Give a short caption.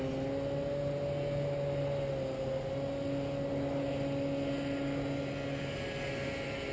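Distant paramotor engine and propeller droning steadily overhead.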